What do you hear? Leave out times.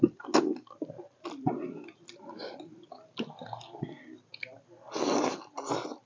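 Two people eating close to the microphone: chewing and biting on buffalo bone, meat and noodles, with many short wet clicks.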